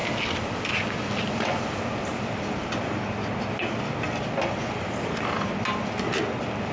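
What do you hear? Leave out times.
Wooden spoon stirring in a clay pot of hot water: scattered light knocks and scrapes of wood on clay.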